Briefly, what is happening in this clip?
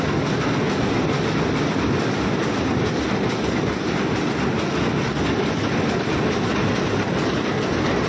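Double-width jacquard rapier loom running at speed: a loud, steady mechanical clatter of rapid repeated beats that goes on without a break.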